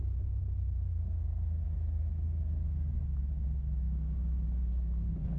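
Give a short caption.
Side-by-side UTV engine droning steadily while driving a dirt trail, heard from the cab, with small rises and falls in pitch as the throttle changes.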